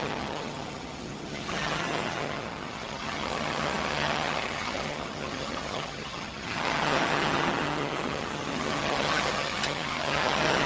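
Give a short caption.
Ocean waves breaking and washing up the shore.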